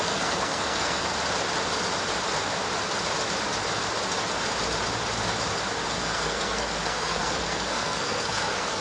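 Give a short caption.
Steady rushing background noise with no distinct knocks or tones.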